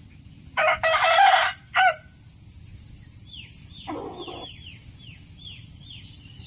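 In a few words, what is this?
rooster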